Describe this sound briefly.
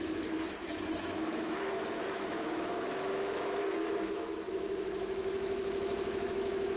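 Car engine, freshly swapped into a Mercedes-Benz W126, running just after it has started.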